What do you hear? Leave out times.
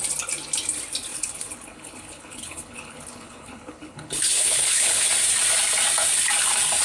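Cloudy rinse water being poured off soaked mixed grain rice into a stainless steel sink, with irregular splashing.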